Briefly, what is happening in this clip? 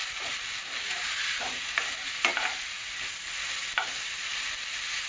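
Cauliflower florets and potato pieces frying in mustard oil and spice paste in a non-stick wok, sizzling steadily while a wooden spatula stirs and scrapes them, with the odd sharp knock of the spatula against the pan. The vegetables are being fried down in the masala (koshano).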